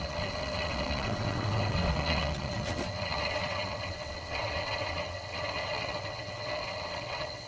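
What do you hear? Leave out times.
Dual ball-bearing turbocharger on a Mitsubishi 4G63, its compressor wheel spinning with a steady high whine over a low rumble.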